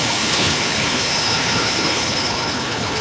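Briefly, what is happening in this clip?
Old wooden subway carriage running through the tunnel with a loud, steady rumble.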